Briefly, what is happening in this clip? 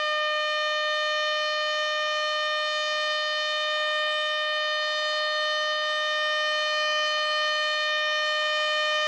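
American Signal OM-120 omnidirectional siren sounding its one-minute alert.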